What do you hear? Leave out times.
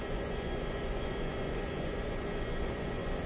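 Steady drone of running air-handling machinery, with several constant hum tones held at an even level.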